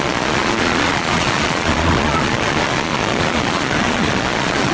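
Fast mountain creek rushing over rocks and rapids: a steady rush of white water.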